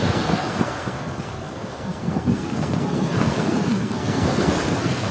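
Small sea waves washing up onto a sandy beach, with wind buffeting the microphone.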